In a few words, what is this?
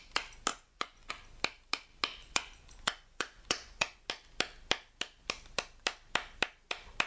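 knife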